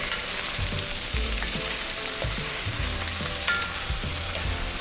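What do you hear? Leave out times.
Shrimp and sausage frying in butter and olive oil in a pan turned up to a higher heat, a steady sizzle.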